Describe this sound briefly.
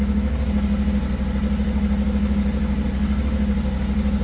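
2024 Yamaha Ténéré 700's 689 cc parallel-twin engine cold-starting.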